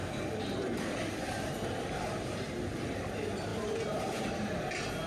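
Busy buffet restaurant ambience: an indistinct murmur of diners' and staff's voices, with a few sharp clinks of dishes and utensils.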